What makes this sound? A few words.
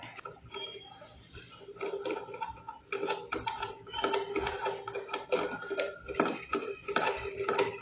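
hand winch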